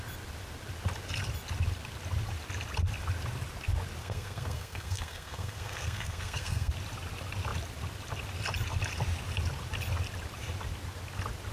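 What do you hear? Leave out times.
Kayak paddling on choppy water.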